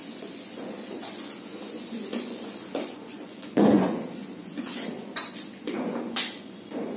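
Whiteboard duster rubbing across a whiteboard as it is wiped clean. A loud knock a little under four seconds in is followed by several sharp clicks and taps.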